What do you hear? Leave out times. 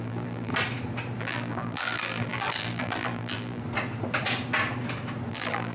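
LG Mega Capacity clothes dryer tumbling a load of stuffed animals: a steady low hum from the running dryer, with frequent, irregular knocks and clatters as the toys drop against the drum and door.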